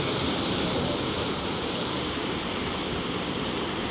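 Rough sea surf breaking and churning as white water in a narrow inlet of volcanic rock: a steady, loud rushing noise.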